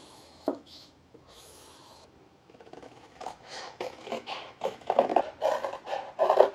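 A marker drawing short strokes along a ruler on cardboard, then scissors cutting through the cardboard in a run of snips, about three a second, growing louder towards the end.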